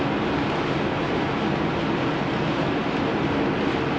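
Gym exercise machine in use, a steady even rushing noise with no distinct beat.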